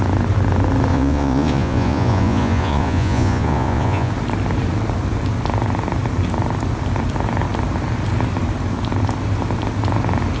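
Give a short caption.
Kitten purring steadily while being petted, a low continuous rumble.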